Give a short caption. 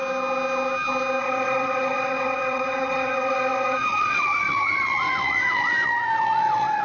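Fire engine sirens on a responding fire truck.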